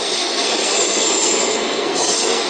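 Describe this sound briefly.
EF210 electric locomotive hauling a freight train, approaching and passing close by, growing steadily louder.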